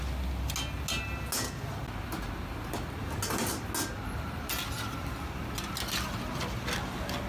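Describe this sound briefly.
A long metal ladle and tongs clinking and scraping against a large metal karahi as chunks of lamb are stirred and turned, with irregular sharp clinks over a low steady hum.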